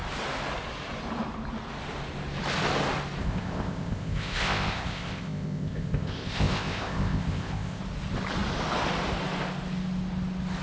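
Wind buffeting the microphone and rushing water, swelling and easing every second or two, over a steady low engine hum.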